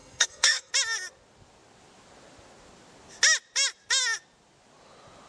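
Recorded rabbit distress cries, the call used as a hunting lure: two bursts of three short squeals, each rising and then falling in pitch, about three seconds apart.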